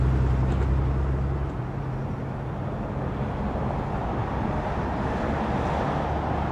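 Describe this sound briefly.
Diesel freight locomotives idling with a steady low engine hum.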